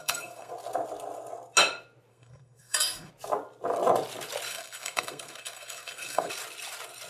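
Wire whisk beating eggs and sugar in a glass mixing bowl: quick strokes with the wires clicking and scraping against the glass, and a couple of louder clinks near the middle.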